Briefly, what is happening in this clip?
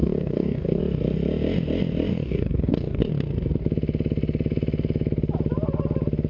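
Dirt bike engine running while being ridden, heard close up from the rider's helmet, its pitch shifting up and down several times as the engine speed changes.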